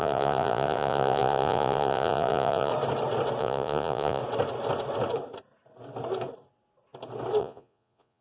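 Singer electric sewing machine running a zigzag stitch for about six seconds, its motor pitch rising and then easing off as the speed changes. This is followed by two short bursts of a few stitches each as the fabric is turned.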